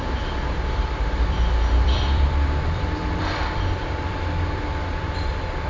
The rest of the ship-breaking yards, Sony PCM D50 + Soundman OKM II
24 June, ~15:00